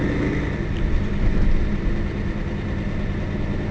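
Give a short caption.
Diesel engine of a Mercedes-Benz Citaro Facelift city bus running at a standstill, a steady low engine note.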